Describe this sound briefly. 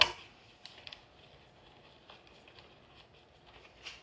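A few sharp clicks and taps of a small screwdriver and screws being handled on a laptop's plastic case.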